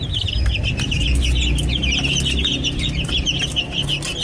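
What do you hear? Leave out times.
A flock of Plymouth Rock chicks peeping continuously, many short high cheeps overlapping one another.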